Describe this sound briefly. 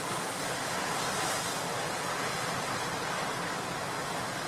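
Storm surf and gale wind: heavy waves breaking over a breakwater in a continuous rush of noise.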